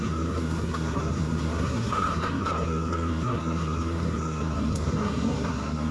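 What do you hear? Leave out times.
JCB crawler excavator's diesel engine running steadily under load, with a steady high whine over it, as the bucket tears through brush; branches crack and snap a few times.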